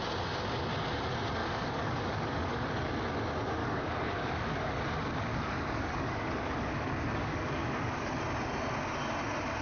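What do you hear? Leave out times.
Steady, distant jet engine noise from a Boeing 737 moving along the runway, with no breaks.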